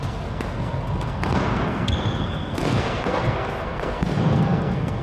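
Badminton rally: sharp racket strikes on the shuttlecock about every second, with court shoes squeaking and scuffing on the court floor.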